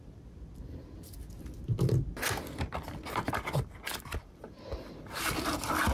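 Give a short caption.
Small cardboard box opened by hand: a few sharp clicks and rustles as the flaps are pulled open.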